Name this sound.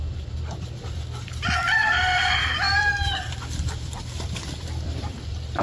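rooster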